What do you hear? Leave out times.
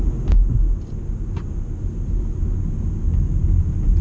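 Toyota Camry Hybrid on the move: a steady low rumble of road and running noise.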